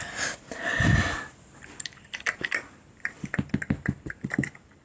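Hands working at a toy's plastic-and-cardboard packaging: a brief rustle and a low thump, then a quick irregular run of sharp plastic clicks and taps that stops shortly before the end.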